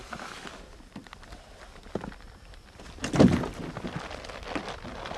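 Camping gear being handled and loaded into a canoe: rustling of packs and straps and scattered small knocks and footsteps on rocky ground, with one louder thump about three and a half seconds in as a bag is set down in the canoe.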